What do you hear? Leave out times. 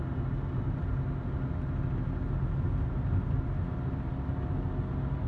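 Steady road and engine noise inside a car cruising at highway speed: a low tyre-and-engine rumble with a faint steady whine that creeps slowly up in pitch.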